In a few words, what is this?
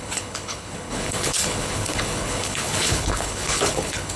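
plastic packet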